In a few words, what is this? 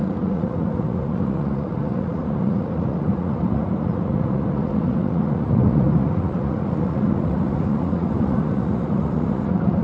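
vehicle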